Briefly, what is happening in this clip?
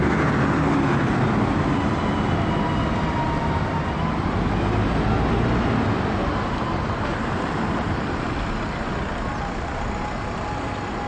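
A motor vehicle driving past close by.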